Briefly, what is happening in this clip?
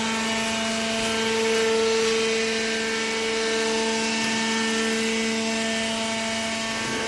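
Cardboard shredder and hydraulic auto-baler line running.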